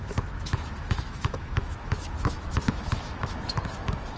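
A basketball bouncing on an outdoor court, with players' footsteps: a quick, irregular string of sharp thuds.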